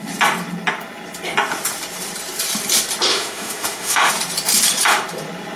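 Fir sprigs rustling and scraping against the wooden rods of a woven wreath frame as they are pushed in between them, in a series of short scrapes, the loudest about four to four and a half seconds in.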